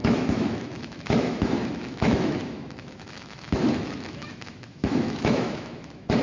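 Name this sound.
firework cake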